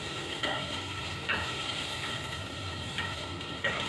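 Vegetable cutlets sizzling in oil on a hot tawa, a steady frying hiss. A metal knife clinks against the pan about five times as more pieces are slid on, the loudest clinks about one and a half seconds in and near the end.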